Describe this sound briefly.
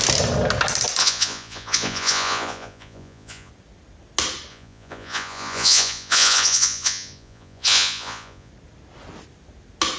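Ratchet socket wrench clicking in several short runs of rapid clicks, with quiet gaps between, while a timing-belt pulley bolt is tightened.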